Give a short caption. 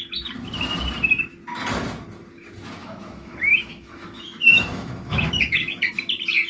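Canaries in breeding cages chirping and twittering in short bursts.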